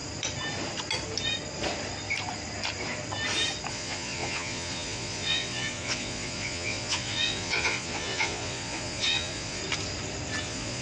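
A metal spoon and fork clink and scrape against china plates while eating, in sharp clicks now and then. Behind them, night insects keep up a steady chirping.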